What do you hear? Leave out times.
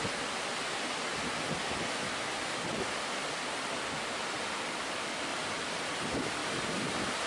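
Atlantic surf breaking on a sandy beach, a steady rushing wash, with wind buffeting the microphone in a few short gusts.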